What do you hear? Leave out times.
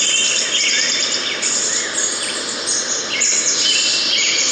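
Small songbirds chirping and singing in a busy chorus, with many short high calls and trills overlapping throughout.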